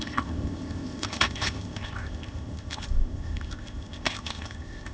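A gloved hand sloshing and squelching through muddy water, groping in the flooded bottom of a privy pit, with irregular small splashes.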